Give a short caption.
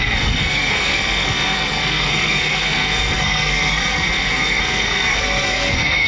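MiG-29 jet turbine running, a steady rushing noise with a high, even whine, heard from inside the cockpit.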